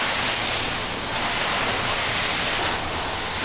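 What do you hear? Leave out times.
Clear plastic sheeting rustling and crinkling as it is pulled and smoothed over a stack of extruded clay logs.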